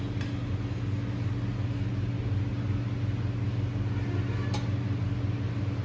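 Steady low machine hum, with a light click about half a second in and another near five seconds.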